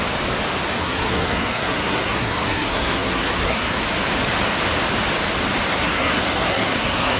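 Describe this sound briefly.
Steady rushing of Ramboda Falls, a 109 m waterfall.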